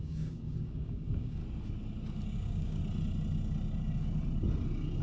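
An 8,000-watt Onan generator running with a steady low drone.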